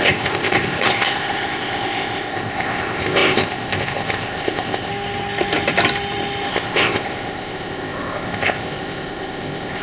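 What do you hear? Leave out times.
Hand tool and stiff wires clicking and tapping against the breaker terminals and plastic housing of a solar combiner box as the wires are worked into place. The taps come irregularly.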